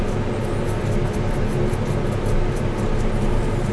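Steady low hum of background room noise, with two faint, brief high-pitched squeaks, one about a second in and one near the end.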